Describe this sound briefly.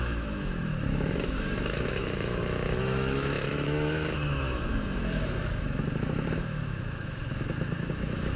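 Yamaha RX-King two-stroke single-cylinder motorcycle engine ridden through traffic, revving up in short rises and dropping back again and again.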